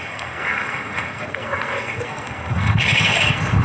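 Indistinct human voices outdoors, faint at first, then louder for the last second.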